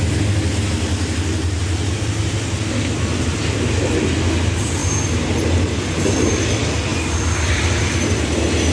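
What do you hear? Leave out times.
Diesel express passenger train passing at close range.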